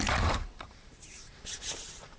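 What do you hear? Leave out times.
Handling and movement noise.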